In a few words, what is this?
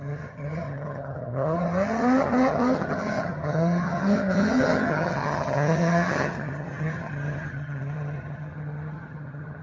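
snowmobile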